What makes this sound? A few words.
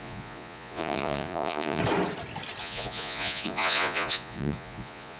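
water tank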